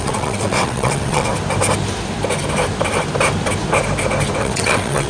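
Felt-tip marker writing on paper: a faint run of short pen strokes, one after another.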